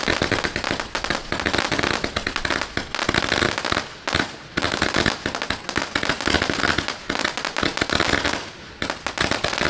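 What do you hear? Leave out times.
A 380-shot roman candle firework firing in rapid succession: a dense stream of sharp launch shots, one on top of the next.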